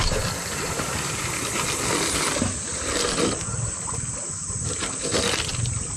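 A spinning-rod cast just after the start, the loudest moment, followed by scattered short clicks and rustles as the spinning reel and line are handled, over a steady high-pitched hum.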